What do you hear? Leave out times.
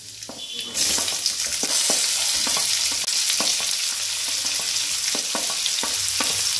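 Chopped onions tipped into hot ghee and oil in a nonstick kadhai.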